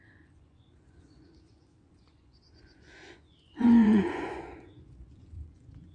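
A woman gives one short voiced sigh that falls in pitch, about three and a half seconds in. Faint bird chirps sound now and then around it.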